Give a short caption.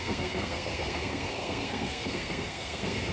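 A freight train of open gondola wagons rolling past close by: a steady, loud rolling noise of steel wheels on rail, thick with rapid wheel clatter, and a faint steady ring higher up.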